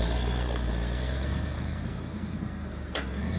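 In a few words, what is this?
truck engine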